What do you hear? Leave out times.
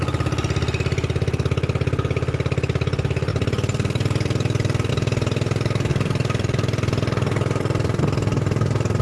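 A Yamaha MZ300 single-cylinder four-stroke petrol engine drives a longtail boat propeller, running steadily under way.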